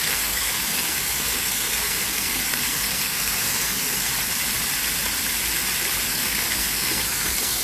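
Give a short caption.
Several small fountain jets spraying up and splashing back onto a shallow pond: a steady hiss of falling water.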